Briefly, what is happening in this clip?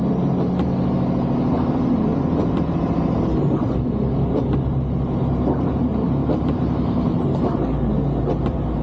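Heavy lorry's diesel engine running, heard from inside the cab while driving, its note shifting up and down with the revs.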